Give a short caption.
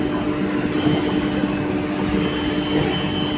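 CNC router spindle running steadily as the machine cuts a sheet panel: a steady whine over a rushing machine noise.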